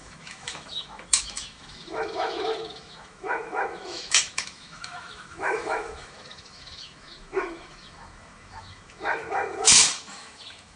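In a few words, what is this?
air rifle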